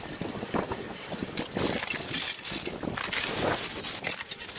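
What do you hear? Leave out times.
Water from a garden hose spraying onto an old tractor's metal bodywork and tyres to wash off dirt and debris: a hiss and splatter that rises and falls as the jet moves, with scattered short knocks.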